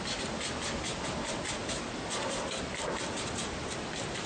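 A paintbrush dabbed and dragged quickly across watercolour paper: many faint, short, scratchy strokes, several a second.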